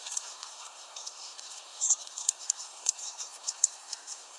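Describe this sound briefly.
Hawfinches at a feeder.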